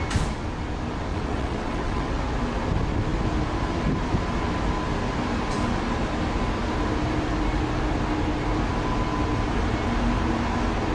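Steady machinery and ventilation noise inside a cargo ship's engine control room, with the engine room's running plant heard through the bulkheads as a constant hum and a faint steady whine. A single sharp click comes a little under half a second in, as the noise drops from the louder engine room.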